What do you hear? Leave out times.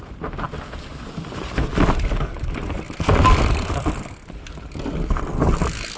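A fatbike being handled and ridden: scattered clicks, knocks and rattles.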